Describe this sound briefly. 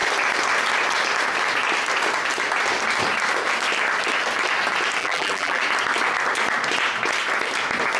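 An audience applauding, with steady, sustained clapping.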